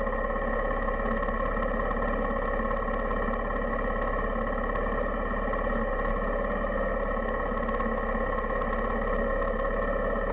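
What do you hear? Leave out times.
Suzuki Intruder 125's single-cylinder four-stroke engine idling steadily, picked up by a camera mounted on the motorcycle's handlebar.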